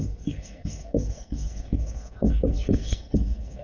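Marker pen writing a word on a whiteboard: a quick run of faint taps and scratchy strokes, loudest in a short cluster a little past halfway.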